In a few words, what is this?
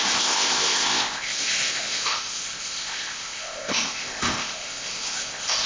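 RC toy bulldozer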